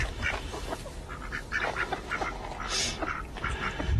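Mallard ducks quacking faintly, a string of short, separate quacks.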